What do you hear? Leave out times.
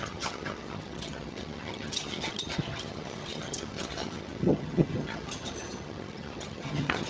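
Two dogs play-fighting.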